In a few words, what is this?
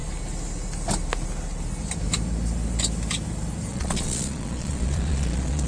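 car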